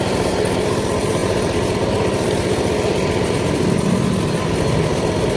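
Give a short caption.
A combine harvester's engine running steadily at an even speed.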